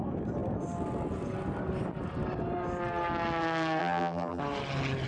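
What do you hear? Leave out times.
Red Bull Air Race plane's six-cylinder Lycoming engine and propeller making a low, fast pass.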